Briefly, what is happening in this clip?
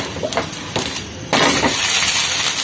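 A rava-maida dosa frying on a hot nonstick pan, sizzling, while a steel spatula scrapes and clicks against the pan as it is worked under the dosa and flipped.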